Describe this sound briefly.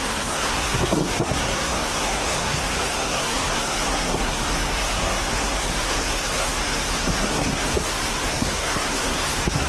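Steady rushing of wind across the microphone and the ferry's wake churning on the sea surface, with a few brief low buffets of wind.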